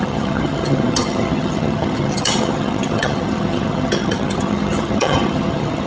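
King oyster mushroom halves searing on a ridged grill pan that is not yet fully hot: a faint, steady sizzle with scattered sharp crackles, two louder pops about two and five seconds in.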